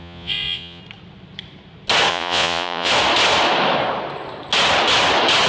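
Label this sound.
pistol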